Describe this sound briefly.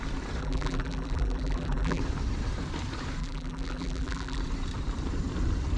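Wind buffeting the microphone during a downhill mountain bike run, a steady heavy rumble, with scattered knocks and rattles from the bike over the rough trail.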